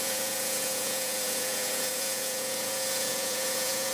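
Small chainsaw with a narrow carving bar held at a steady high speed, cutting detail into a carved wooden eagle head.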